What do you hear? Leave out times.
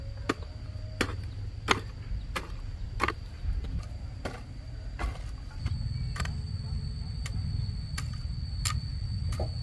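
Insects shrilling in one steady high tone.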